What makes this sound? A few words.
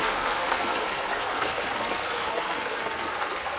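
running water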